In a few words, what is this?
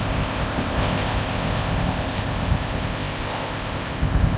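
sea waves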